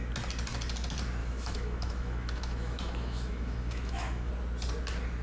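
Keys clicking on a computer keyboard: a quick run of keystrokes about half a second in, then scattered single clicks, over a steady low electrical hum.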